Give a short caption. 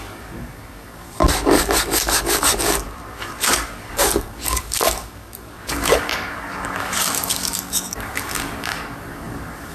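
A rolling pin rolls tart dough between sheets of plastic wrap, which crinkles and rustles.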